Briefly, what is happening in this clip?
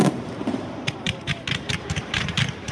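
Fireworks display.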